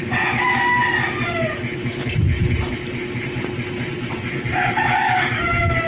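A rooster crowing twice, each crow about a second and a half long and dropping in pitch at the end. There is a short click between the two crows.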